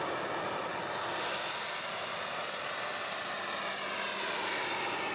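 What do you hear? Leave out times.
Hughes 500 helicopter in flight: a steady engine and rotor whine whose pitch slowly rises and falls as it moves about.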